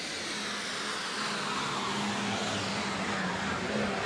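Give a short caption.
International Harvester 1486 diesel super stock pulling tractor running at full power under load as it pulls the sled, with a constant high turbocharger whine over the engine noise.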